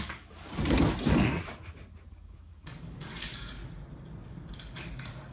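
Tall cardboard box scraping and clattering against a door, with two heavy thumps about half a second in. After that comes a steady low room noise with faint clicks.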